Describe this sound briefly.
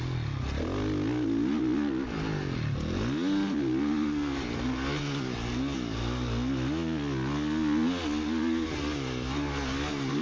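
Race-built single-cylinder four-stroke engine of a GasGas 450 motocross bike ridden hard, revving up and dropping off again and again through the gears and on and off the throttle.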